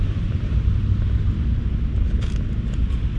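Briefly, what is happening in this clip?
Wind rumbling on the microphone.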